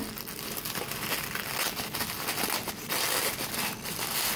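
Flower-patterned wrapping paper crinkling and rustling as it is unwrapped by hand, with a few sharper crackles about two and three seconds in.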